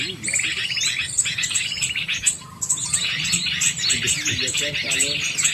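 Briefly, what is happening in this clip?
Dense, continuous chirping and twittering of small songbirds, a recorded lure call played from a phone to draw birds onto lime sticks.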